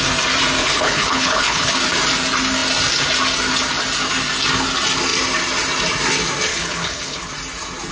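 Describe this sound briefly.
Crane toilet flushing: a loud rush of water through the bowl that gradually tapers off as it drains and refills.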